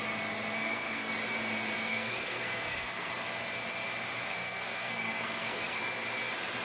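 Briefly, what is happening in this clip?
Shark upright vacuum cleaner running on carpet: a steady motor whine with a constant high tone over the airflow, as the floor head is pushed back and forth.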